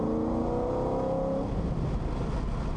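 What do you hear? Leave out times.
Car engine heard from inside the cabin during hard track driving: the revs climb and fall again and again through gear changes and lifts.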